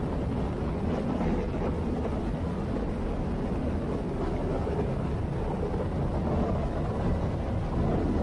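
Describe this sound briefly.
Loud, steady noise of a UH-60 Black Hawk helicopter hovering low overhead, its rotor downwash buffeting the microphone.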